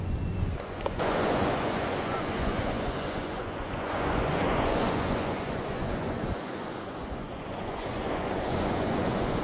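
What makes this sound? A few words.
wind and surf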